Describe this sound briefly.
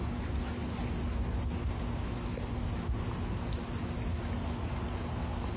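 Steady, high-pitched drone of insects, with a low steady hum beneath it and a few faint soft knocks.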